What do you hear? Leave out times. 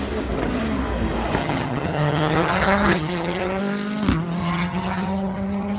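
Rally car's engine at full throttle, coming closer with a drop in pitch at each upshift and a steady high note as it passes close by. After a sudden break the car is heard further off, the engine note rising and falling through gear changes.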